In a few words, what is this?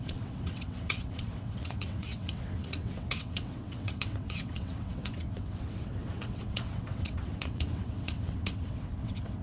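knitting needles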